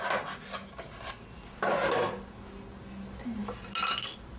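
Paintbrush scraping in clay paint cups and clay dishes knocking: a few short scrapes, a louder one about two seconds in, and a brief ringing clink about four seconds in.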